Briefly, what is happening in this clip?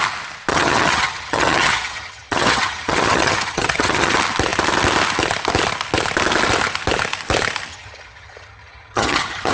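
Automatic rifle fire in a night firefight.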